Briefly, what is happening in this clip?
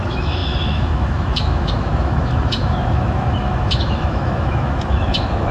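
Small songbirds singing and chirping in short high phrases.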